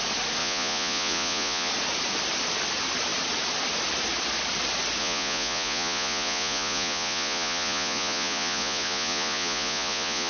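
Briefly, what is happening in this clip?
A small forest stream running steadily over rocks, trickling down a low cascade.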